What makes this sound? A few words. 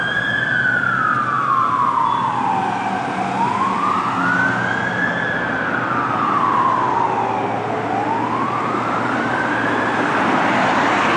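siren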